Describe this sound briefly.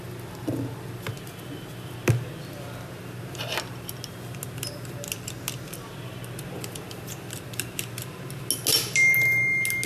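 Scattered small clicks and taps of hand tools and parts being handled on a phone-repair bench, over a steady low hum.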